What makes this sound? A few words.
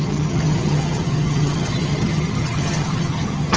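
background noise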